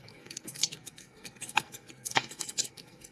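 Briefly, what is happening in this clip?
A person eating.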